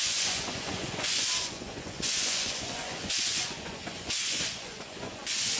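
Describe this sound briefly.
Narrow-gauge steam locomotive working under steam.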